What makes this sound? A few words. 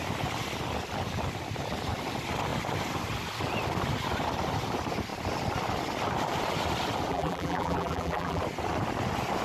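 surf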